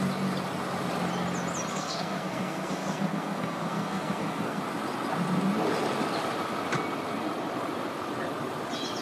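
An engine idling with a low steady hum that fades out about five and a half seconds in, over constant background noise.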